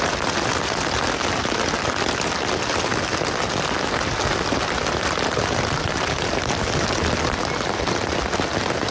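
Steady rain falling on a camping tarp overhead, with the sharp ticks of single drops striking it throughout.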